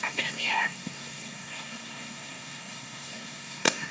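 A shaken water bottle bursting with one sharp bang near the end.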